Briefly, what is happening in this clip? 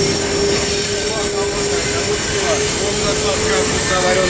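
Freight train of open wagons rolling past close by: a steady, loud rumble and clatter of wheels on rails.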